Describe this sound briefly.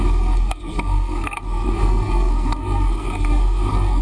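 Off-road utility vehicle engines running as a Honda Pioneer 500 side-by-side and a Honda Foreman 500 ATV crawl over a rocky creek-bed trail. A heavy low rumble dominates, broken by frequent knocks and jolts from the rough ground.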